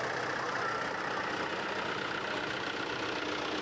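Engine of a McCormick Farmall tractor running steadily at low revs as it tows a float at walking pace.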